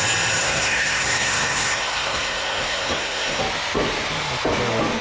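A power tool cutting through a car's exhaust pipe with a loud, high-pitched whine and rasp, stopping abruptly about one and a half seconds in. Two sharp knocks follow near the end.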